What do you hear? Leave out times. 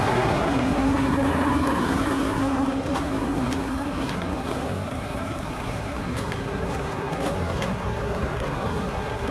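Diesel engine of a DAF CF 460 tractor unit idling steadily, a constant low hum with a mechanical rattle.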